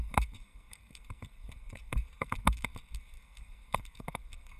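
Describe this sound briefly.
Mountain bike riding down a bumpy grass trail: irregular clicks, knocks and rattles from the bike over the rough ground.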